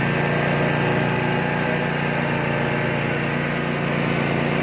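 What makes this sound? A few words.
lawn mower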